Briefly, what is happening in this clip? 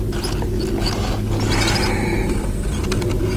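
Axial Capra RC rock crawler's electric motor and geared drivetrain whirring steadily as it creeps downhill at crawl speed, with scattered clicks and scrapes from its tyres and chassis on sandstone and dry grass.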